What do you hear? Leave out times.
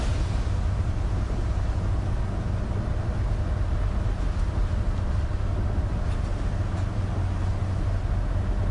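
Steady in-cabin noise of a Toyota Land Cruiser driving on a wet road: low engine and road rumble under the hiss of tyres on wet tarmac, with a few faint swishes of the windscreen wipers.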